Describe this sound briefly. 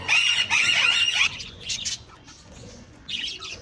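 A large flock of Alexandrine parakeets squawking over one another in a dense, high-pitched chorus.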